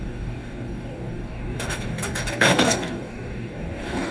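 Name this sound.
baking tin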